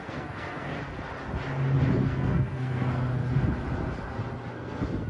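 Small propeller airplane flying overhead: a steady engine drone with a low hum, loudest about two seconds in and fading toward the end as it moves away.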